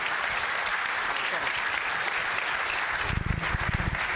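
Audience clapping, a steady dense applause. Low thuds and rumbling join in about three seconds in.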